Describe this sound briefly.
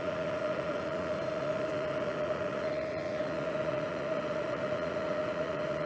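Steady whir of a small electric fan with a constant mid-pitched hum.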